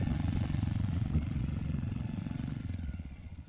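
Can-Am quad ATV engine running as it pulls away down a path, the sound fading away near the end as it rides off.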